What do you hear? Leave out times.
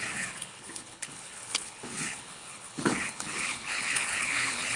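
Red spinach leaves and stems rustling and snapping as they are picked apart by hand over a plastic sheet, with a few short clicks. Birds call at intervals in the background.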